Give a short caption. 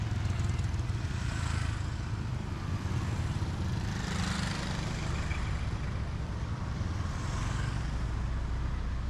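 Street traffic going by: a steady low engine rumble.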